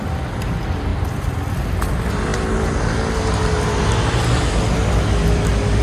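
Road traffic going by, a steady rumble that grows louder as a vehicle draws near, with a faint engine hum over it.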